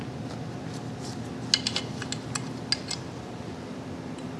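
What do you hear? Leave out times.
Small metal brake parts clinking against a steel drum-brake backing plate as hardware is fitted by hand. Scattered light clicks.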